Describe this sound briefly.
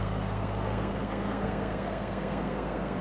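John Deere 6410 tractor's diesel engine running while it backs a loaded forage wagon.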